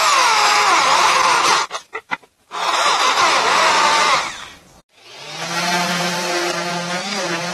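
Makita electric hand drill boring into a pine strip in two faint bursts, its pitch sliding as the speed changes, with a few clicks between the bursts. After a short silence a Makita random orbital sander starts up about five and a half seconds in and runs with a steady buzz.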